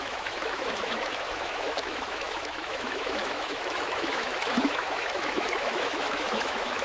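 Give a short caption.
Waterfall's rushing water: a steady, even splashing hiss with no pauses or changes.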